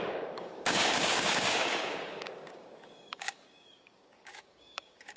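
AK-pattern rifle firing a rapid string of shots about half a second in, right after the fading tail of a single shot. The reports echo and die away over the next two seconds, followed by a few faint clicks.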